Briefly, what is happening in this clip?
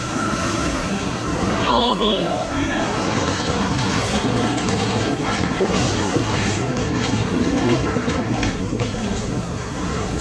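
Log flume boat being carried up a chain-driven lift ramp: a steady mechanical clatter from the lift chain mixed with water running down the flume, with scattered clicks.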